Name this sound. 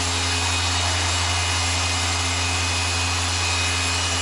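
car polisher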